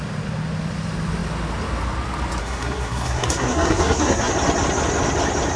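Motor vehicle engines running steadily, with road traffic noise. A faint high steady whine joins about three and a half seconds in.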